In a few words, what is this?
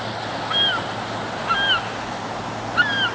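bird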